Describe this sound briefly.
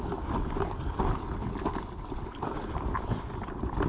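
A mountain bike ridden over a rough trail: wind buffeting the microphone over a steady rumble of tyres on the ground, with many small rattles and clicks from the bike.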